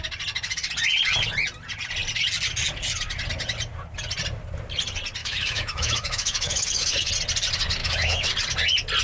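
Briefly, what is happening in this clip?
Budgerigars chattering: a constant, busy mix of short chirps and squawks.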